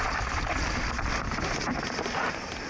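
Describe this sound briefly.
Wind buffeting the microphone and tyres running over the trail during a fast mountain-bike descent, a dense rumbling rush.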